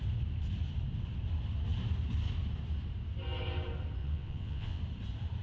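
Freight trains passing on parallel tracks, the intermodal double-stack well cars and autorack cars making a steady low rumble with irregular clacks of wheels over the rail joints. A short tonal blast sounds about three and a half seconds in.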